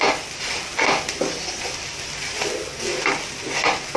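Wooden spatula stirring leafy greens in a frying pan, giving about half a dozen light scrapes and taps against the pan at uneven intervals.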